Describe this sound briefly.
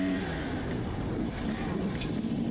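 Off-road motorcycle engine heard on board from the rider's helmet, revving up and falling back over and over as the throttle is worked through the trail.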